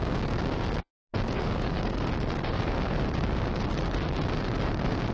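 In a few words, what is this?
noise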